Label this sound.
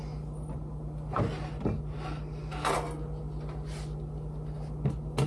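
frying pan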